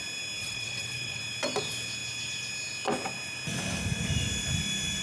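Two light clicks, about one and a half and three seconds in, as a carpenter square is set against a handsaw blade on a wooden board, over a faint steady whine.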